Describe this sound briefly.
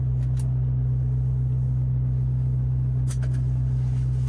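Steady low drone of a Scania R580's V8 diesel heard inside the cab while the truck cruises on the highway, with road noise and a few faint clicks and rattles.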